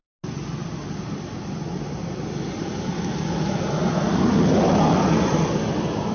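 Steady low rumbling noise that swells louder about four to five seconds in and then eases off, with a brief gap of silence just after the start.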